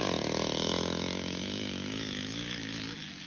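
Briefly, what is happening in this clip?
Sport ATV engine revving hard as it launches and accelerates away down a dirt drag strip. Its pitch climbs through the gears.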